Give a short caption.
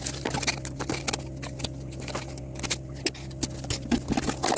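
Scissors cutting through corrugated cardboard: an uneven run of crunching snips and clicks, with the cardboard pieces rustling as they are turned and moved.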